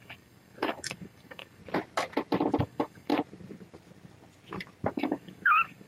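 Soft, irregular wet clicks and smacks of newborn kittens suckling, with a brief high squeak near the end.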